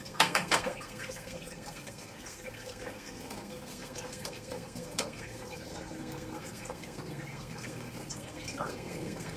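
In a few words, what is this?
aquarium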